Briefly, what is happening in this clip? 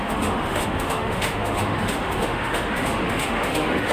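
City street ambience beside a wide, busy avenue: steady traffic of cars and buses passing, with passers-by talking.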